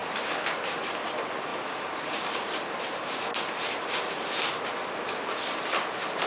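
Paper envelope and sheets being handled and opened: irregular rustling and crinkling over a steady hiss, with one sharp click about three seconds in.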